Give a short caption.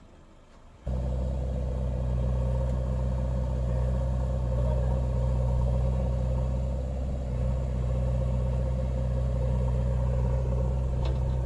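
JCB 3DX backhoe loader's diesel engine idling steadily.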